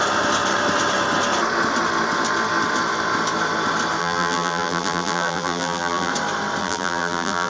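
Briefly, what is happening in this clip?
Old stationary diesel engine with a large flywheel, running steadily while it drives a flour mill (chakki), with an even rhythm of sharp knocks.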